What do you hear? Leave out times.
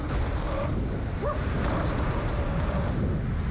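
Mountain bike tyres rolling fast over a rough dirt trail, with wind buffeting a helmet- or bike-mounted action camera and rattling from the bike. There is a dense rumble and hiss throughout, broken by four brief lulls.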